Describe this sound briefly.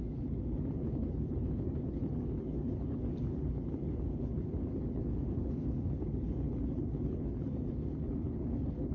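Steady cabin noise of an Airbus A321neo in flight: a low rumble of the engines and the airflow, heard from a window seat over the wing.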